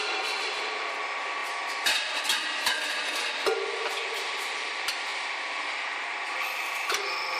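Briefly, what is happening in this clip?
Fire extinguisher cylinder deep drawing press running.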